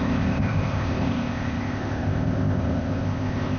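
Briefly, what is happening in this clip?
Yamaha R15 V3 single-cylinder engine pulling under acceleration.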